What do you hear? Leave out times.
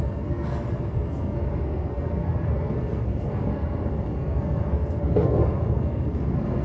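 Cabin noise of a moving electric train: a steady low rumble of wheels on the rails, with a faint steady whine on top.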